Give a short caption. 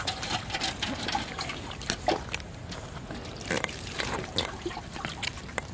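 Pond water splashing and trickling as a man scoops it with a metal dish into an aluminium pot at the water's edge, with irregular small knocks and splashes.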